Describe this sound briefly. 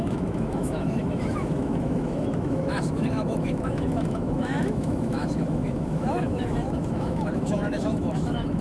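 Steady running noise of a moving road vehicle heard from on board, engine and road noise together, with voices talking over it at intervals.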